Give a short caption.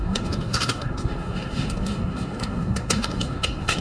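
Glittery slime pressed and squeezed by hand, giving scattered sharp clicks and small pops.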